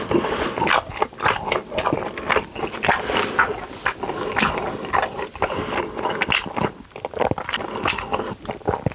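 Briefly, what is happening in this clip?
Close-miked chewing: a man working a mouthful of food with his lips closed, making a quick, uneven run of short wet smacks and clicks.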